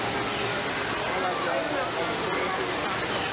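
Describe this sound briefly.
Steady rush of an indoor waterfall pouring into a pool, under a murmur of visitors' voices.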